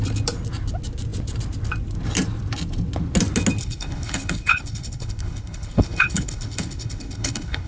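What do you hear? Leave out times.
Ratchet wrench clicking in quick runs with short pauses, with a few metal clinks, as the timing chain cover bolts are loosened.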